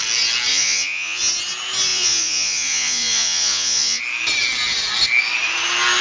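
Corded rotary tool grinding into the metal casing of a hard drive: a high motor whine with a rasping grind, its pitch sagging and recovering as the tool bites and eases off, with brief lets-up about a second in and about four seconds in.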